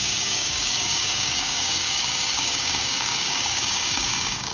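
Tap water pouring into a metal pressure cooker full of vegetables in a sink, a steady splashing hiss that stops shortly before the end.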